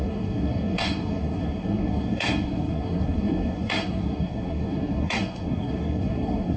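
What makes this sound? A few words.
metronome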